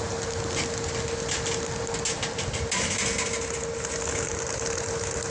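A mass of racing pigeons flying overhead just after release: a steady rush of wingbeats, with sharp wing claps clustered around the middle. A steady hum runs underneath.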